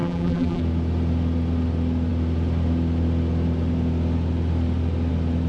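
Cabin sound of a Cessna 172P in flight: the Lycoming O-320 four-cylinder engine and propeller droning steadily under power during the climb-out after takeoff, with steady airflow hiss over the airframe.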